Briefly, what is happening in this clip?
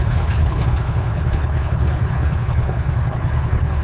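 Scania N94UD double-decker bus heard from inside on the upper deck while it drives along: a steady low diesel drone with a few faint whining tones, and scattered small rattles and knocks from the body.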